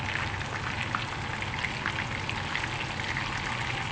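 Breaded chicken pieces shallow-frying in hot oil in a pan: a steady sizzle dotted with many small crackling pops.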